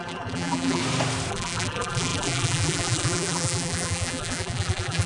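A motorcycle rides up, its engine growing louder, then drops to an idle with an even pulsing beat.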